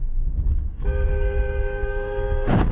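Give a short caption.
Low rumble of a car's engine and road noise heard from inside the cabin.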